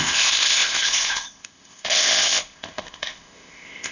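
Small wooden letter tiles rattling together for about a second and a half, then a louder clatter of tiles about two seconds in as they spill onto a wooden tabletop, followed by a few single clicks.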